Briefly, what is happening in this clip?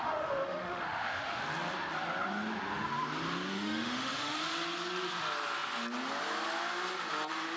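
BMW E36 drift cars sliding through corners: engines revving up and down again and again under wheelspin, with tyre squeal and skidding hiss. More than one engine is heard at once, each rising and falling in pitch.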